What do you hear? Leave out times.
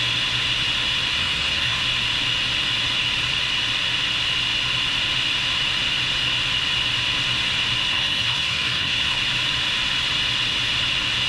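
Bell 430 helicopter's twin turboshaft engines and rotor heard from outside on the airframe: a steady high turbine whine over a rushing hiss, with a low hum underneath.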